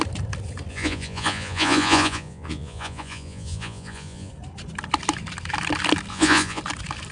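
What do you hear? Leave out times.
Hands crumbling a soft sand-cement block into a bowl of water and squeezing the wet paste: wet sloshing and splashing with gritty crumbling, in irregular bursts.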